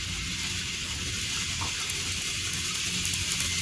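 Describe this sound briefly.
N scale model train running on the layout's track: a faint hiss of small wheels on rail with a thin motor whine.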